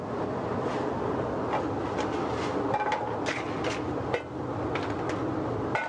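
Clams and mussels steaming in covered aluminium sauté pans on a stove: a steady hiss with scattered small clicks and clinks.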